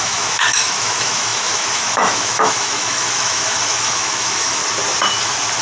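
A few separate clinks and knocks of ceramic and glass at a kitchen counter: a ceramic soup spoon tapping a ceramic mixing bowl, and the soy sauce bottle set down, with two louder knocks about halfway through and a light tap near the end. A steady hiss runs underneath.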